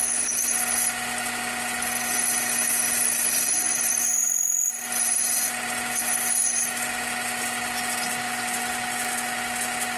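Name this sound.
metal lathe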